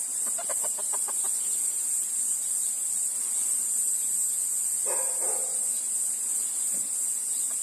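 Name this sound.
chicken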